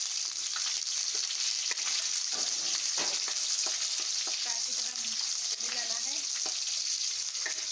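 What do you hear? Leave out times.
Sliced onions sizzling loudly in hot oil in a non-stick wok, a steady hiss, with scattered clicks and scrapes from a wooden spatula stirring them.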